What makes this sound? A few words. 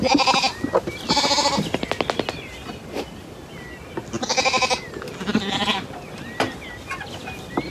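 lamb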